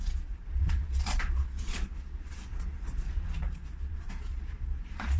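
Leather suit and gloves rubbing and scraping in short rustles as the leg of a one-piece motorcycle leather suit is worked down over a riding boot, with dull low bumps from the handling, the loudest just before the end.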